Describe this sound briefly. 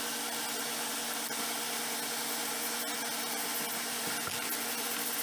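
Steady mechanical hum with a constant hiss, and a few brief clicks.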